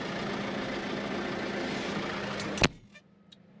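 Tractor engine running, heard from inside the cab as a steady drone with a low hum. Nearly three seconds in it cuts off abruptly with a sharp click, leaving the cab much quieter.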